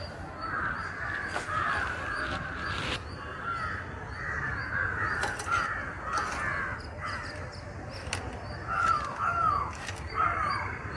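Several crows cawing again and again, many short calls in close runs.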